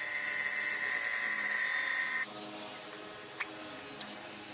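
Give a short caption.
Small handheld angle grinder running against the edges of a plywood box, grinding them down.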